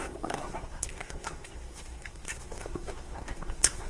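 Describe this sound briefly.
Close-miked eating: biting and chewing spicy braised beef feet, gnawing meat and gelatinous skin off the bone, a dense run of small clicks and smacks with no pause.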